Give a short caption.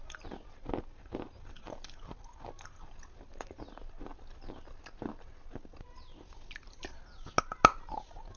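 Close-miked eating: crunchy bites and chewing with crackling mouth clicks.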